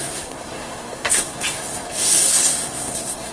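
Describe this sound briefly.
A sheet of printer paper being folded in half and creased flat by hand: a few short rustles and crinkles.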